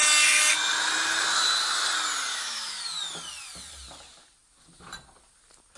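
Electric drill with a mounted grinding-stone bit briefly grinding a steel part. The trigger is then released and the motor winds down with a falling whine over about three seconds. A few knocks follow near the end as the drill is handled and set down.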